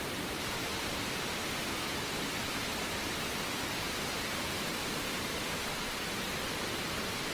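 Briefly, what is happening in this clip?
Waterfall rushing steadily.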